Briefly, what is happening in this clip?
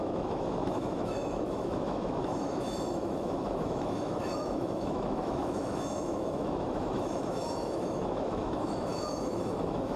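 Freight train of tank cars rolling past close by: a loud, steady rumble of steel wheels on rail.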